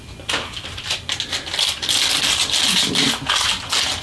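A Panini Prizm foil card pack crinkling and tearing as it is worked open by hand, in a dense run of crackles starting about half a second in; the pack is hard to open.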